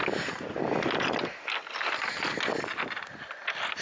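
Footsteps crunching up a shingle bank of large rounded pebbles, the stones clacking and grinding against each other underfoot in uneven clusters about once a second.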